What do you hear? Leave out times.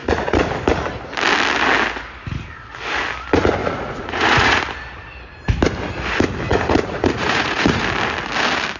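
Aerial fireworks going off.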